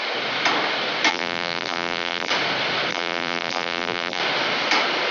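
A clock ticking steadily, about three ticks every two seconds, over a faint steady hiss.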